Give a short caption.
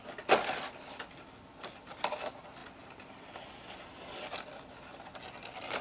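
Cardstock paper rustling, with scattered light clicks and taps, as a printed paper curtain is slid into the slots of a folded paper theater model.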